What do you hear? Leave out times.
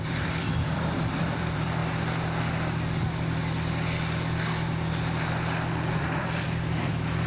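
A steady low engine drone, typical of a fire engine running its pump, under a continuous rushing hiss of hose water and fire.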